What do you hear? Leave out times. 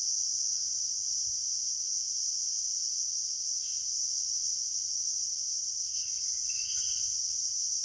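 A steady, high-pitched drone of insects shrilling without a break.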